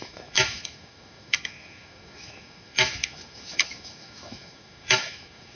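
Three gunshots, roughly two seconds apart, each a sharp crack with a short tail, with a few faint clicks between them.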